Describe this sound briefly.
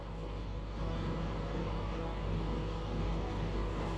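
Flatbed tow truck's engine idling steadily.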